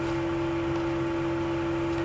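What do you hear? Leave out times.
Steady electrical hum: a constant mid-pitched tone over a lower buzz, with a few faint ticks.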